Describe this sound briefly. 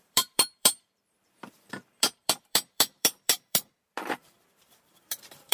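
Scattered metal clanks and knocks as the frame of an old exercise machine is handled.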